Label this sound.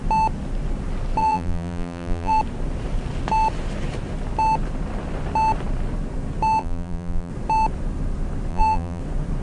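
heart monitor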